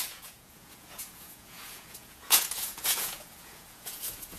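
Olde English Bulldogge playing with a new toy and its packaging: a few short rustling, scuffling noises, the loudest about two and a half seconds in.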